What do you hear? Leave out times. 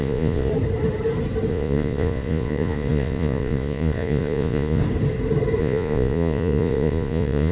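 Keikyu New 1000 series electric train running, heard from inside the driver's cab: a continuous rumble of wheels on rail.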